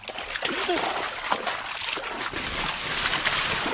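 Water splashing and sloshing as hands grope through a shallow, muddy stream, feeling for fish.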